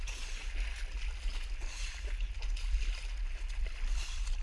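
Muddy water splashing and sloshing as a person crawls through a shallow, water-filled mud trench, with surges roughly once a second, over a steady low rumble.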